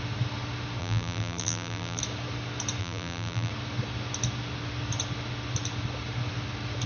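Computer mouse clicking, about eight faint single clicks spaced irregularly, roughly one a second, as checkboxes are ticked one at a time.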